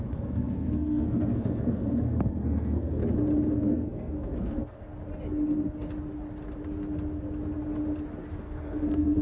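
Shonan Monorail 5600-series suspended monorail car running along its track, heard from the front of the car: a steady low rumble with a steady hum that drops away briefly about four and a half seconds in.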